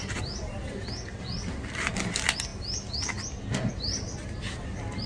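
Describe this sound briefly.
A small bird chirping faintly in repeated runs of quick rising high notes, over scattered clicks and rustles from hands working with packing material.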